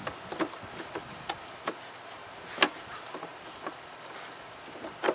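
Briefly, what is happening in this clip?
Plastic clicks and knocks as a pleated panel air filter is fitted into the 2007 Toyota Highlander's plastic airbox under the raised lid. The taps are scattered and light.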